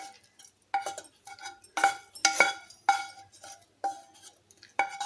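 A wooden spatula scraping and knocking against a metal pan, about a dozen irregular clinks, each with a short metallic ring, as fried shallots and oil are pushed out into a steel grinder jar.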